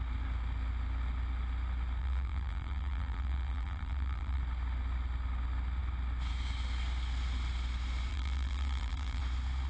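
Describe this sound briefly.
Yak-52's nine-cylinder Vedeneyev M-14P radial engine running steadily in flight, heard inside the cockpit as a loud, deep, even hum.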